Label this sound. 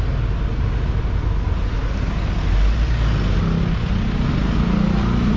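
traffic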